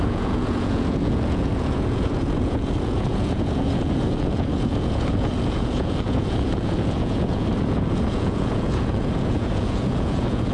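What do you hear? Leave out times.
A racing go-kart's engine runs steadily, heard from the kart's onboard camera, with a constant rush of wind and track noise over it.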